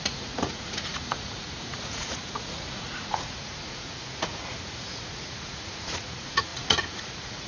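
Dishes and cooking utensils clinking and knocking now and then at a camp table, over a steady hiss.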